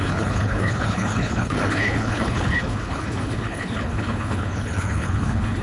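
Bulldozer's diesel engine running steadily as the machine works, with short high squeaks from its steel tracks now and then in the first half.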